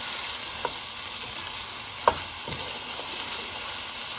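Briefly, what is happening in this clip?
Spiced masala frying and sizzling in a metal pot as raw chicken pieces are added and stirred in. A spatula knocks and scrapes against the pot now and then.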